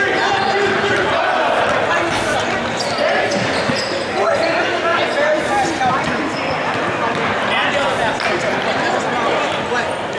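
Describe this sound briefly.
Distant voices of players chatting in a large, echoing gym, with rubber dodgeballs now and then bouncing on the hardwood floor.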